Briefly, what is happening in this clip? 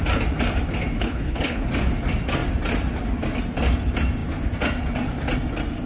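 Empty freight hopper wagons rolling past, their steel wheels clattering irregularly over the rail joints above a low rumble.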